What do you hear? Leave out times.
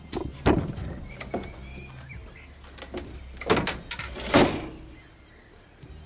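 Knocks and rattles from a wooden-framed wire cage trap as a cat is put inside and moves about in it.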